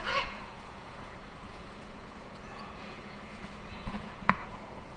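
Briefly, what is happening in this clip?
Penguin calling.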